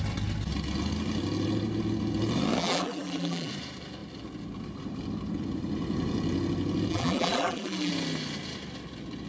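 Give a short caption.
Straight-piped Chevrolet Camaro ZL1's supercharged 6.2-litre V8, just fired up, idling with a loud, steady drone.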